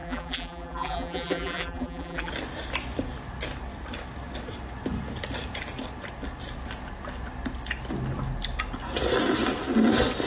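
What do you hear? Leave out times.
Close-miked eating of braised beef bone marrow: a metal spoon scraping and clicking against the cut beef bones, with chewing.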